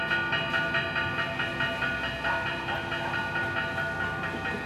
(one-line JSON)
{"title": "Ayaviri, Puno, Perú Catedral Bells", "date": "2009-01-26 07:49:00", "description": "SOundscape bye ACM", "latitude": "-14.88", "longitude": "-70.59", "altitude": "3918", "timezone": "America/Lima"}